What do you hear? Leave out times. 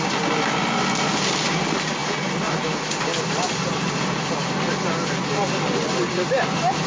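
Jeep CJ5's V8 engine running steadily at low speed as the Jeep crawls up a rock step, with faint voices over it.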